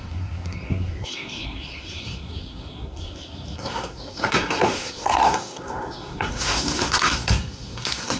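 Soft rustling and tapping of things handled on a desk, including the paper pages of an open book, in two short clusters about halfway through.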